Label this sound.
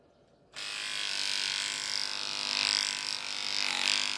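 hair clipper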